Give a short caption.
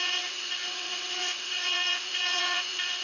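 Handheld high-speed rotary tool (Dremel-style) drilling a burr hole through a 3D-printed plastic skull model.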